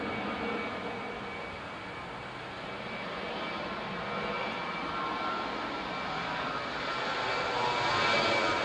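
Boeing 737 jet engines at high thrust on a takeoff roll down a wet runway, a steady jet roar with a high fan whine over it, growing louder as the plane nears.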